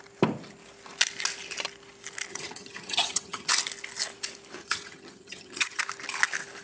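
Crisp fried pani puri shells being cracked, crunched and chewed by several people eating fast, with irregular crackles throughout and one loud thump well under half a second in. A faint steady hum runs underneath.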